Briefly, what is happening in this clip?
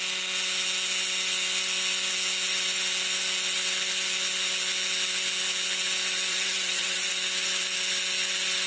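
A model helicopter's O.S. .61 SX two-stroke glow engine running at a steady speed, driving the spinning main rotor.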